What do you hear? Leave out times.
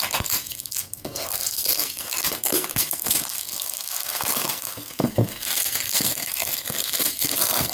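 Clear plastic shrink-wrap being crinkled and pulled off a cardboard product box: irregular crackling with sharper snaps and tearing as the film is stripped away.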